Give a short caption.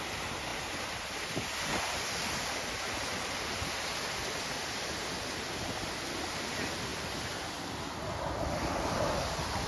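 Wind buffeting the microphone, a steady rushing noise.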